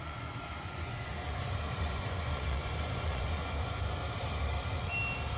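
Drucker Diagnostics Horizon 24-AH benchtop centrifuge running: a steady low hum from the spinning rotor and motor, getting a little louder about one and a half seconds in, with a brief high tone about four and a half seconds in.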